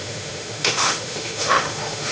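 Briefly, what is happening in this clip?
A metal ladle stirring a watery mushroom masala in an open pressure cooker, scraping and clinking irregularly against the pot, over a steady hiss from the heating liquid.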